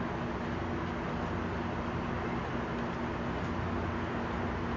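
MARC commuter train standing at the platform with its equipment running: a steady hum with a constant low drone over an even hiss.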